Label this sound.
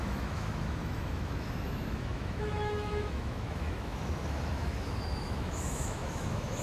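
siren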